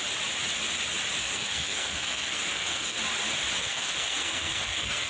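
Steady outdoor hiss, even throughout, with a high steady drone above it and uneven low rumbling underneath.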